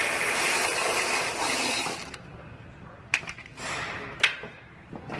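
A power driver whirs for about two seconds, backing out the sheet metal screws that hold a new steel door skin in place, then a few sharp metallic knocks as the loose skin is lifted off the door and handled.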